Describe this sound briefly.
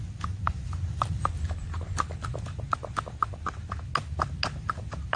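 Irregular sharp clicks and taps of hand food preparation with utensils and containers, with brief scraping rustles a few times, over a low steady rumble.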